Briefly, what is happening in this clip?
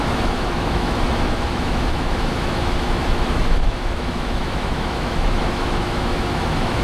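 Steady rumble of idling fire and emergency vehicle engines with a constant hum, mixed with wind buffeting the microphone.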